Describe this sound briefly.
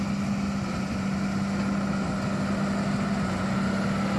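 Tractor pulling a Krone BiG Pack 1290 HDP XC high-density large square baler through straw.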